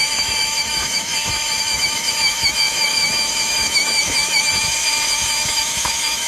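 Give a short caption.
MN99A RC rock crawler's electric motor and gearbox whining steadily as it drives, a high-pitched drivetrain whine that wavers slightly with speed.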